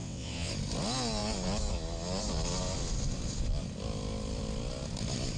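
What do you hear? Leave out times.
A Yamaha TT-R dirt bike's single-cylinder four-stroke engine being ridden, heard close up.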